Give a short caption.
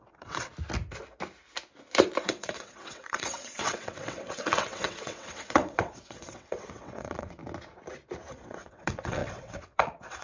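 Packaging being torn open and crinkled, with irregular rustles and clicks over most of the stretch.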